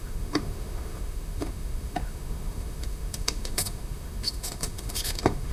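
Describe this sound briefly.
Small scattered clicks and crackles as a soldering iron and tweezers work a pin header off a circuit board through a flux-coated copper wire.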